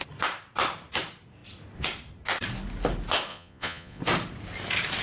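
Hammer blows on a microwave oven transformer, about a dozen sharp metallic strikes at an irregular pace with some rattling between them, driving the winding out of the steel core.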